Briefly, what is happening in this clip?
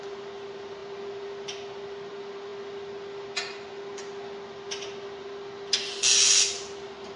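TIG welding machine humming steadily.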